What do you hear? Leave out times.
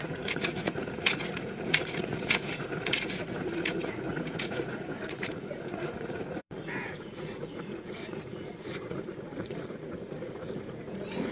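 Knife cutting through a bunch of fresh leafy greens held in the hand over a steel plate, with a run of sharp clicks and snips as the blade goes through the stalks.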